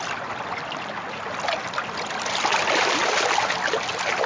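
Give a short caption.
Water splashing and churning as a predatory chub (kkeuri) leaps and lunges at the surface.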